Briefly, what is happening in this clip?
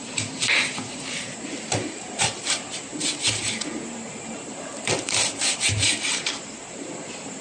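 A kitchen knife cutting an onion on a wooden cutting board: irregular knocks of the blade on the board and crisp crunches of the onion, with pauses between cuts.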